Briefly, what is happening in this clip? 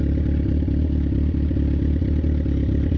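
Straight-piped sport bike exhaust, loud.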